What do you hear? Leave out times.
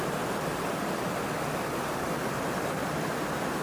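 Steady, unbroken rush of water flowing at a canal lock.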